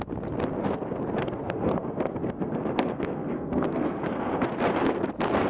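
Wind buffeting the camera microphone: a dense, steady rush that comes up suddenly at the start, with many short, sharp clicks scattered through it.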